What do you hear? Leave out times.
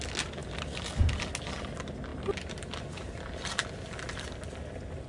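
Crinkling and rustling of a plastic food pouch as it is cut open with scissors and squeezed out over a metal plate.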